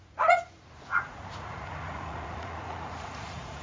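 A dog gives a short yip about half a second in and a fainter one just after, followed by steady outdoor background noise.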